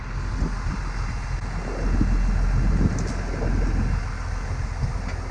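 John Deere 544G wheel loader's diesel engine idling steadily.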